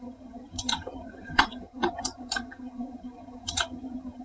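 Computer mouse clicking: about half a dozen faint, sharp clicks, some in quick pairs, over a low steady hum.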